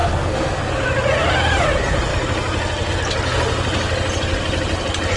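Hero Hunk's 150 cc single-cylinder four-stroke engine idling steadily with the bike at a standstill, a low, even pulsing rumble.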